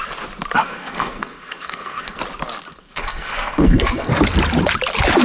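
Small clicks and light water sounds, then from about three and a half seconds in loud splashing as a big hooked fish thrashes at the surface right beside the kayak, loudest near the end.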